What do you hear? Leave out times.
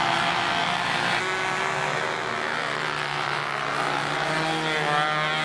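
Engines of several Bi-Slob control-line model biplanes running together at full power, a steady high buzz whose pitches rise and fall as the planes circle.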